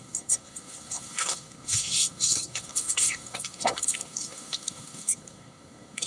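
Baseball trading cards being handled on a tabletop: scattered light rustles, swishes and clicks, with a sharper click about a second in.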